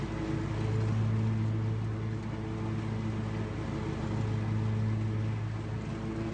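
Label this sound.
lawn mower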